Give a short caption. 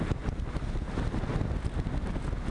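Steady wind noise rushing over the camera on a Multiplex Cularis electric model glider in flight.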